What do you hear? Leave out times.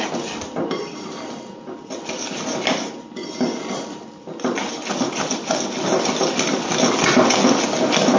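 Wire hand whisk stirring flour into an egg, sugar and oil mixture in a ceramic bowl, its wires clicking and scraping against the bowl.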